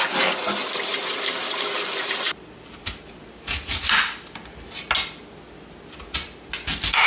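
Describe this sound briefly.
Tap water running hard into a stainless steel sink over peeled sweet potatoes being rinsed by hand.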